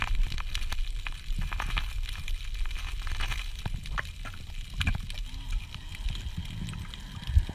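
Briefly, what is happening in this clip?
Water heard through an underwater camera: a low rumble with scattered clicks.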